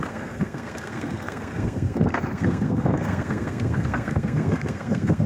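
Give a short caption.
Mountain bike descending a dirt trail at speed: wind rushing over the helmet camera's microphone, with tyres on dirt and many small rattles and knocks from the bike as it rides over bumps.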